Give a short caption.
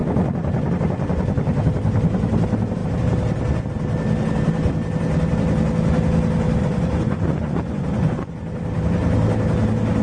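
Bell UH-1 'Huey' helicopter running, heard from inside the open cabin: the fast, rhythmic beat of the main rotor blades over a steady turbine whine.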